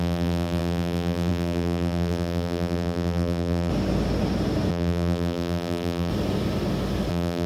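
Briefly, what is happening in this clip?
Steady outdoor night ambience: an even rushing noise with a low hum underneath, unchanging throughout.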